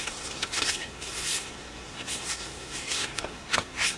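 A stack of paper journaling cards being handled and flipped, the cards sliding and rustling against each other in short repeated swishes, with a couple of sharper flicks near the end.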